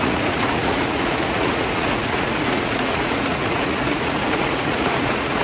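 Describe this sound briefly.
Heavy rain falling steadily, with no wind.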